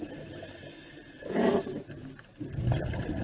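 Underwater noise picked up by a submerged camera: a low, unsteady rumble of water, with a louder rush about one and a half seconds in.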